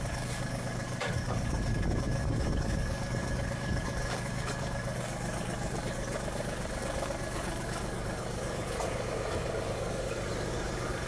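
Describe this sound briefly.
Steady low motor hum.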